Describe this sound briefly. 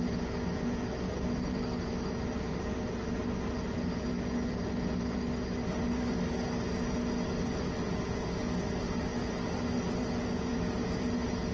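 Steady mechanical drone of laboratory equipment around a radiant-heater fire-test rig: an even rushing noise with a constant low hum.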